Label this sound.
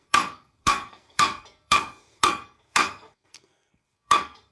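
hammer on anvil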